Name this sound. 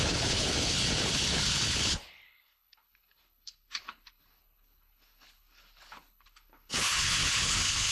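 air ratchet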